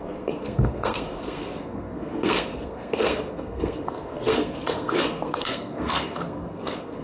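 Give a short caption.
Close-up chewing of a mouthful of pljeskavica in soft flatbread.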